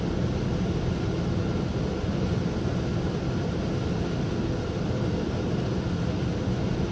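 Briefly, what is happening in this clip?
Cabin running noise of a GYSEV Ventus passenger train in motion: a steady low rumble of the wheels on the rails, with a faint steady hum above it, heard from inside the passenger compartment.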